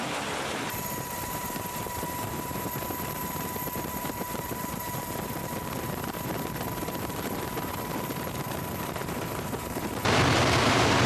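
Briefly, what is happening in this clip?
F-35C fighter's jet engine.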